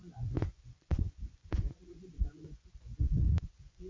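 A series of about five low thuds, each with a sharp click, roughly half a second apart. The loudest and longest comes a little past three seconds in.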